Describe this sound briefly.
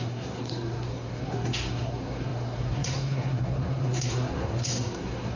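Raw shrimp being peeled by hand: a handful of faint, short clicks and crackles of shell and legs being pulled off, over a low steady hum.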